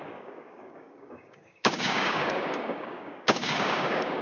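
Two hunting-rifle shots about a second and a half apart, each a sharp crack followed by a long echo that dies away, with the echo of an earlier shot fading at the start. They are shots at fallow deer, ending in a double kill.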